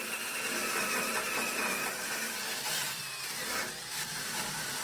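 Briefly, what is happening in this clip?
Electric drill spinning a wire-wheel brush against a rusty steel rod end, scrubbing the rust off to bare metal.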